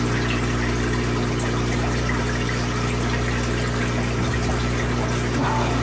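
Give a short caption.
Steady low hum and trickle of water from running aquarium filtration and pumps.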